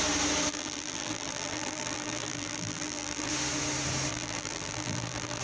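Steady mechanical hum with a constant high hiss from machinery running in a textile mill, holding several fixed low tones.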